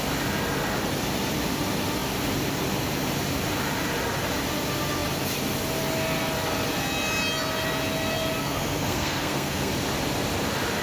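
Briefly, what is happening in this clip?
MDK8511 five-axis CNC machining center's spindle and cutter machining wood: a loud, steady mechanical noise with a low hum underneath, and short whining tones coming and going now and then.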